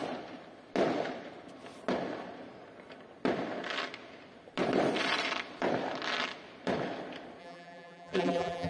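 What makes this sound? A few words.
fireworks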